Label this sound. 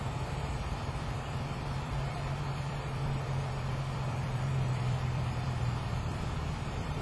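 motor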